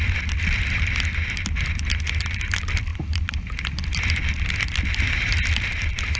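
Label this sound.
wind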